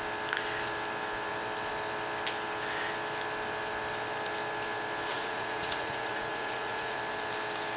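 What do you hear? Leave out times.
A steady electrical hum made of several fixed tones.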